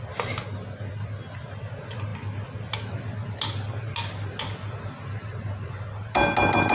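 A spatula and grinder jar clicking against a glass mixing bowl as cake batter is scraped out: a few scattered light clicks, then near the end a quick run of about five ringing taps.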